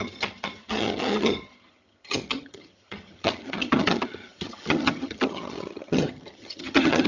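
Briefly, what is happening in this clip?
A person talking, with repeated knocks and clunks from things being moved in and around the open cabinet under a kitchen sink.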